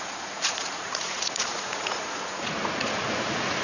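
Steady rush of shallow river water flowing over stones, released from the dam upstream, with a few light clicks and crackles about a second in.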